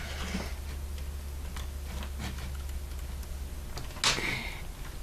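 Small clicks of a screwdriver working at a stripped screw in an RC truck's suspension part, with one sharp click about three and a half seconds in.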